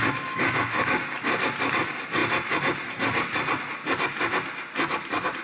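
Mouth-made imitation of a steam train chugging into a cupped microphone: rhythmic chuffs about five a second, easing off toward the end. An imitated train whistle trails off just after the start.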